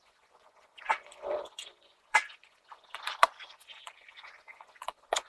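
A wood fire in a metal barrel crackling, with faint, irregular sharp pops and clicks and rustling as someone moves around it.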